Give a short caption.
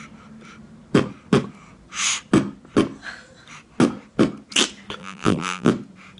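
A man beatboxing.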